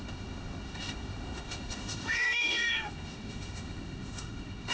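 A domestic cat meows once, a little over two seconds in; the call lasts under a second and falls in pitch at its end.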